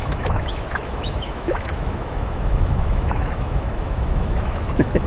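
Shallow river water splashing and trickling around a wading angler's hands as he handles a small rainbow trout at the surface, with a few small splashes over a low rumble.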